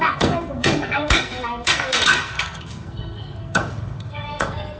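Sharp knocks like hammering, about two a second for the first two and a half seconds, then two more spaced out, with voices in the background.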